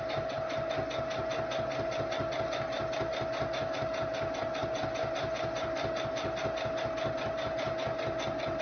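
Sewing machine running at a steady speed, stitching a seam that joins a fabric strip onto a pieced quilt block, with a fast, even stitch rhythm; it stops right at the end.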